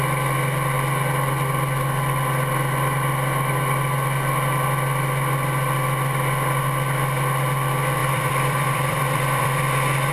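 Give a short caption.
Helicopter engine and rotors running steadily at flight power through takeoff and climb-out, a constant loud hum with a steady higher whine.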